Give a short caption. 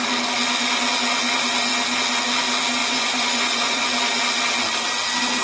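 DeWalt cordless drill running at one steady speed, a small bit boring a pilot hole through soft aluminum pipe.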